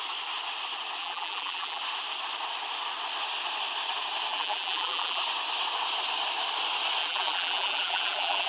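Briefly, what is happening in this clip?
Steady rush of river water pouring down a low cascade over rocks.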